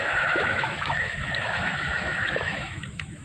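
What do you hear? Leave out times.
A hooked fish splashing and thrashing at the water surface as it is drawn in to the bank.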